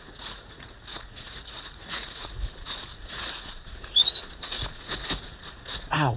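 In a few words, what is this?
footsteps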